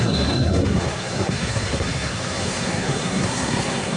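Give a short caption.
Road traffic.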